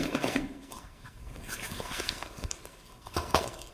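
Compost being scooped and tipped into a terracotta pot with a hand scoop: soft rustling of soil with scattered taps and clicks.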